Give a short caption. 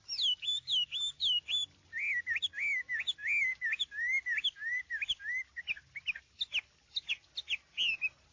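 Chinese hwamei singing.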